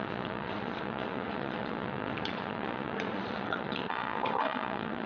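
A person eating instant noodles with a metal fork: a few small clicks of the fork, then two loud slurps about four seconds in as noodle strands are sucked into the mouth.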